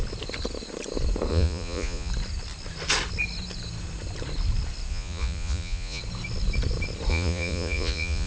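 Crickets chirping steadily in the dark, with a second, lower chirping of about five pulses a second joining about two-thirds of the way in. Close eating sounds (chewing, and bowls and chopsticks being handled) run underneath, with one sharp click about three seconds in.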